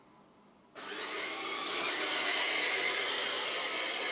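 Electric drive motors and gearing of a 1980s Robie toy robot running as it drives along. The sound starts suddenly about a second in and holds steady.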